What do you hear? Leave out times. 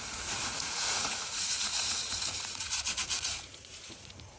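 Brown sugar being poured into a pan of hot oil.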